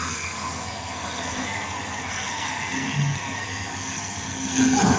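Hyundai hydraulic excavator's diesel engine running steadily while it digs, with a brief louder, pitched burst about five seconds in.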